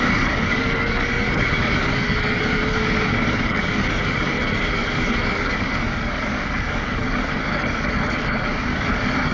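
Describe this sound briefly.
Motorcycle pulling away.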